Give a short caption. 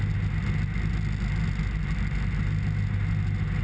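The Piper PA-28-161 Warrior's Lycoming O-320 four-cylinder engine and propeller run steadily at low landing power, heard inside the cabin.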